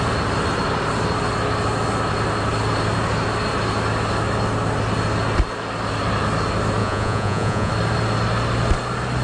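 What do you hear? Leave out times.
Almond sweeper's engine and blower fan running steadily: a constant rush of blown air over a low engine drone, with a faint high whine.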